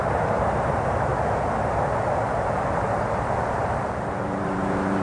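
Steady distant vehicle rumble that eases slightly, joined about four seconds in by a low steady engine-like hum.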